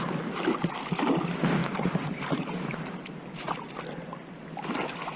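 Water splashing in irregular short bursts as a freshly hooked pike thrashes at the surface while being played on the line.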